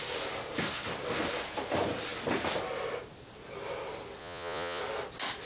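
Rustling of fabric as clothes are taken off and put on, in soft uneven swells, with one sharp click near the end.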